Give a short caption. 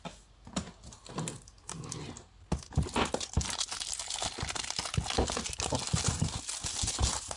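Card and cardboard being handled: stiff paper inserts rustling and sliding and a cardboard box being shifted and opened.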